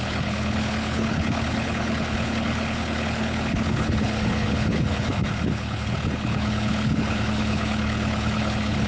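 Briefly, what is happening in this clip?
Case four-cylinder diesel engine of a 2007 Case 590 Super M backhoe running steadily, with a steady tone over the engine note and a few scattered knocks.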